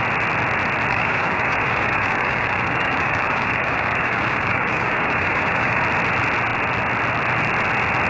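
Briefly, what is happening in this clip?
Steady shortwave static and hiss from an AM receiver tuned to 15476 kHz. The signal is too weak for any programme to be made out above the noise.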